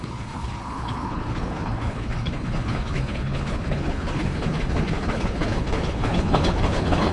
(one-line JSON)
{"title": "Recordings in a Fatsia, Malvern, Worcestershire, UK - Steam Engine Passes", "date": "2021-07-31 16:07:00", "description": "Strangely a steam engine drove up the road so I put out the mics and another one came by.\nMixPre 6 II with 2 x Sennheiser MKH 8020s protected in a home made windjammer.", "latitude": "52.08", "longitude": "-2.33", "altitude": "120", "timezone": "Europe/London"}